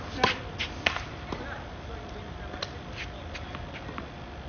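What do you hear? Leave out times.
Tennis balls struck by rackets and bouncing on a hard court.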